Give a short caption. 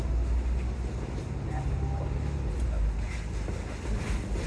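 Volvo double-decker bus heard from inside on the upper deck: a steady low engine and road rumble.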